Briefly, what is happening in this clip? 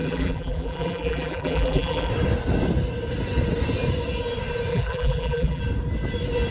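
Intermodal train cars carrying highway trailers rolling past at a grade crossing: a steady low rumble of wheels with scattered clicks over the rail joints. The crossing signal's bell rings over it as a steady tone.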